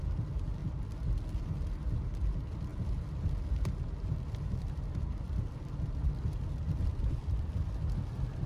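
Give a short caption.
Car driving on rain-soaked roads in heavy rain, heard from inside the cabin: a steady low rumble of engine and tyres on wet pavement, with rain on the windshield.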